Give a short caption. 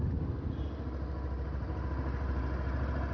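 Suzuki Access 125 scooter's single-cylinder four-stroke engine idling steadily, heard through its exhaust.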